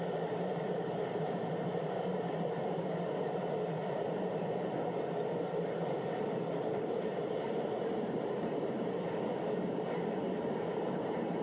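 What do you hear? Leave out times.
Rack-railway steam train running steadily on its track while descending a steep grade.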